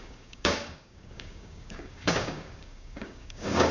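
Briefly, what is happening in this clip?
Slide hammer threaded into a 42RLE transmission's front pump, its weight slammed back against the stop again and again to pull the pump out of the case: about seven sharp knocks at uneven intervals.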